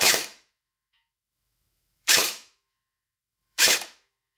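Gel blaster firing three single shots, the first about two seconds before the second and the next about a second and a half later, each a short sharp pop.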